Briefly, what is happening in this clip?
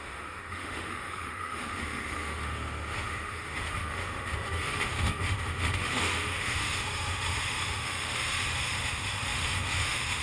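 Wind rushing over the microphone with the drone of a motor scooter riding along a road. It grows steadily louder.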